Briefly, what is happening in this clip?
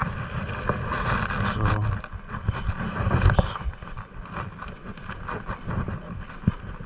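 Knocks, scrapes and rumbling as someone walks along a footbridge of lashed bamboo poles.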